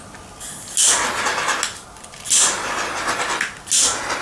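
Small handheld butane torch fired in three short hissing bursts about a second and a half apart, each starting suddenly and fading, as the flame is passed over wet UV resin to pop surface bubbles.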